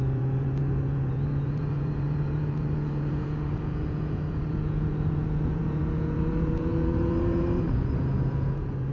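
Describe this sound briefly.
Kawasaki ZZR1400's inline-four engine running on the move, with wind noise.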